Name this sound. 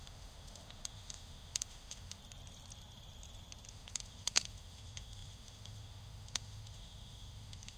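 fire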